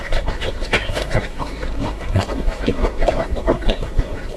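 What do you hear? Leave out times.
Close-miked chewing of a soft filled pancake: a continuous run of irregular wet mouth clicks and smacks.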